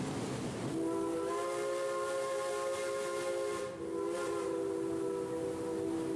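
Steam locomotive's whistle blowing a long, steady blast that starts about half a second in, breaks briefly about three and a half seconds in and carries on. Under it runs the hiss and rumble of the moving train.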